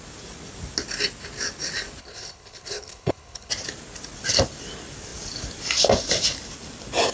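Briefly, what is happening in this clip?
TWSBI fountain pen nib scratching across a paper card in fast back-and-forth scribbles, laying down an ink swatch. It is faint.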